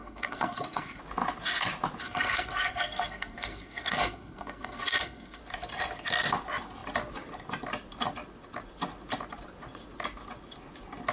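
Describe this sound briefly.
Scattered small clicks, taps and rattles of a graphics card's fan shroud and heatsink being handled while a new fan cable is threaded through it.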